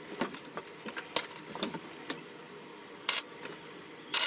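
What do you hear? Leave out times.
Stick (arc) welding of steel, with the arc crackling and sizzling.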